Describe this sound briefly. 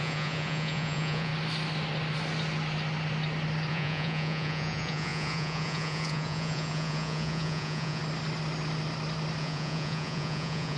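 Loaded heavy truck's diesel engine running steadily under way, a deep even hum heard from inside the cab.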